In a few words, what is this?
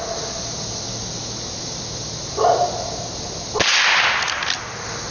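rifle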